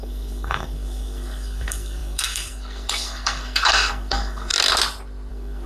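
Scattered light clicks and short scrapes of multimeter probe tips being set on and moved across a laptop motherboard, over a faint steady electrical hum.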